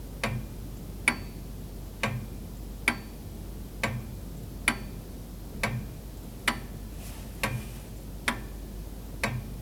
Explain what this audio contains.
Sound effects > Objects / House appliances
The sound of a longcase clock ticking recorded from inside the clock housing.
clock, grandfather, tick